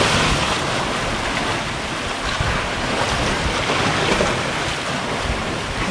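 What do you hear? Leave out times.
Sea surf washing against a rocky shore, with wind buffeting the microphone.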